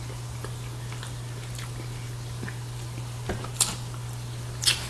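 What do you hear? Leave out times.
Boiled crawfish being peeled by hand and eaten.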